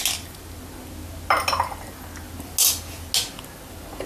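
Whole black peppercorns pattering from a small glass bowl into a stainless steel bowl of chicken, tailing off just after the start, then two sharp clicks about half a second apart.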